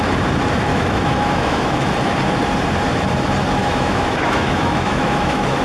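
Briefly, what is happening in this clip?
Steady low rumble of a large container ship under way close by, mixed with wind on the microphone. A faint steady hum runs under it, and there are a couple of brief clicks later on.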